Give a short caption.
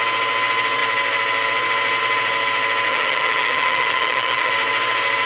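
Janome CXL301 computerised sewing machine's motor running at full speed to wind a bobbin: a steady, even whine at one pitch.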